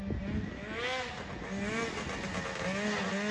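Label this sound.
snowmobile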